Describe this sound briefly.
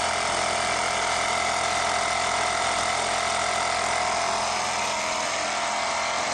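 Small electric air pump running steadily, inflating a motorcycle tire that is cinched with a strap to force the tire bead to seat.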